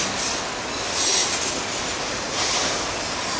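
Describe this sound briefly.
Loaded freight wagons of a passing train rolling by at close range: a steady rumble and rattle of steel wheels on rail, with scattered clacks as the wheels cross rail joints.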